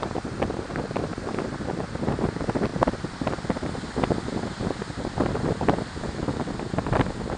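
Strong wind blowing across the microphone in irregular gusts and crackles, over the steady wash of surf breaking on a pebble beach.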